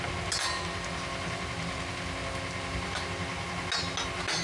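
A few sharp clinks of a steel spoon against metal kitchenware: one about half a second in, then several close together near the end.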